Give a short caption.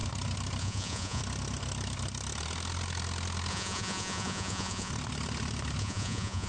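Stampe SV-4 biplane's piston engine and propeller running at low power while it taxis, a steady low drone that swells and eases a few times.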